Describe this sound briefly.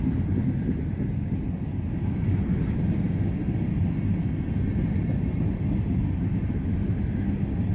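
Freight train of covered hopper cars rolling past: a steady rumble of steel wheels running on the rails.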